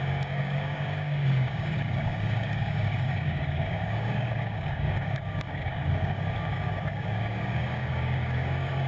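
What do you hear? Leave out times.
Street stock race car's engine heard from inside the cockpit at racing speed, its pitch climbing and falling again and again as the throttle is opened and lifted, over a steady roar of wind and tyre noise.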